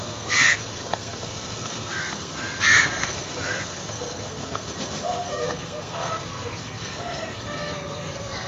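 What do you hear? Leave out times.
A flock of house crows cawing, many calls overlapping.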